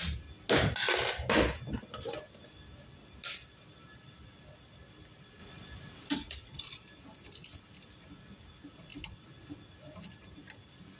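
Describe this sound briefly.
Irregular small clicks and metal clinks of hand tools and wires being worked at a light switch while its bare copper ground pigtail is fastened on.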